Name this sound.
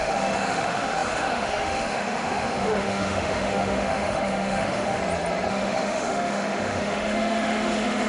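RC truck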